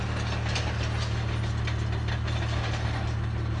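An engine running steadily at low revs, with light mechanical rattling and ticking over it.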